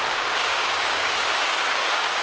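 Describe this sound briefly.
Steady rain on nylon tent fabric, a continuous even patter.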